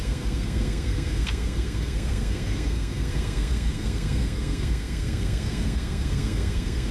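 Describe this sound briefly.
Steady cabin noise inside a Boeing 737-800 airliner on approach: its CFM56-7B turbofan engines and the airflow make an even, low noise, with a few faint ticks from the cabin.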